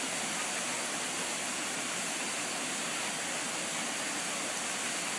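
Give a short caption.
A steady, even hiss of outdoor background noise with no distinct events.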